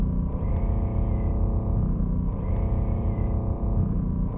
Soundscapes > Urban
This could be some industrial machine, It is recorded from an Urban Exploration situation, no clue what it is. The tags are from wild guesses. will update the description once anyone can identify it